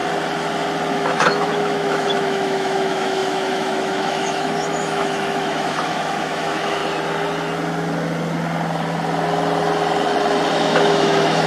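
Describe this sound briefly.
Komatsu mini excavator's diesel engine running steadily, with the hum of its hydraulics as it digs.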